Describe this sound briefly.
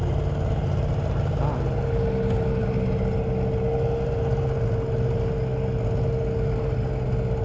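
Hangkai outboard motor running steadily as the boat moves along.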